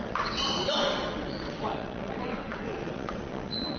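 Celluloid-type table tennis ball clicking off paddles and the table in a rally, a handful of sharp, separate ticks.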